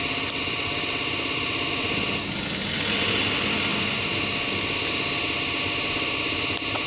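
Common rail injector test bench running a six-injector test: a steady mechanical running noise from its motor-driven high-pressure pump and injectors under rail pressure. The sound shifts briefly about two and a half seconds in.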